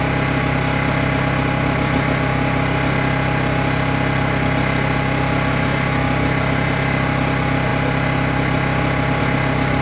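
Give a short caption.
An engine running steadily at an even speed, a constant drone that does not change.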